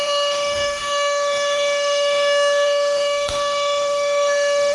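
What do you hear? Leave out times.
A single steady high tone with overtones, held on one pitch without a break, over the noise of a large crowd, with low thumps repeating underneath and a few sharp cracks.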